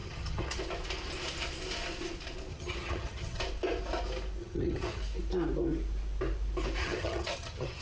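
A spoon scraping and knocking against a plastic tub as dark crushed material is spooned into a blender jar: a scatter of light clicks and taps, the sharpest a little after three and a half seconds in.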